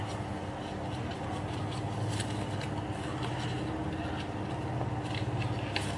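Origami paper rustling and crinkling as it is folded and creased by hand, with a few sharp crackles, over a steady low background hum.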